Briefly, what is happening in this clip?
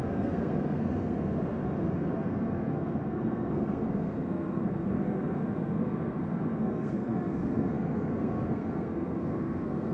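Steady, deep sci-fi ambient drone: a low rumbling hum with a soft hiss above it, unchanging.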